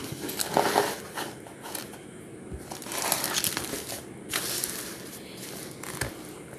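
Textbook pages being turned by hand: paper rustling, with several sharp flicks and crinkles as the pages are leafed over.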